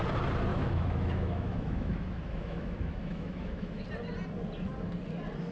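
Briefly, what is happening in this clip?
A small truck passing close by a bicycle.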